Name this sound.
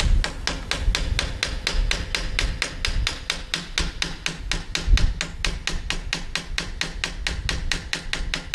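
hammer tapping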